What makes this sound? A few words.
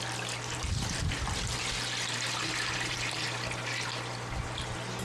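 water pouring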